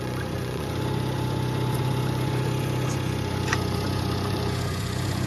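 Yamaha 9.9 hp four-stroke outboard running steadily at idle in a test barrel of water, on its newly fitted water-pump impeller.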